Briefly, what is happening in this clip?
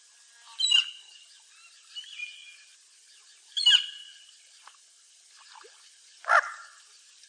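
Bufflehead duck calling.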